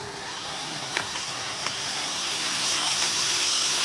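Miniature steam locomotive, a scale Merchant Navy-class 4-6-2, hissing steam from low at the front beside the cylinders, growing louder about halfway through. A few sharp clicks sound in the first half.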